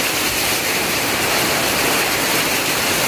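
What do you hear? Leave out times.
Heavy rain pouring down steadily, hissing and drumming on tarpaulins and corrugated tin roofs.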